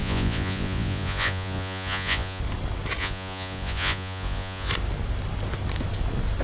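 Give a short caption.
Wood campfire crackling, with sharp irregular snaps and pops over a faint steady background.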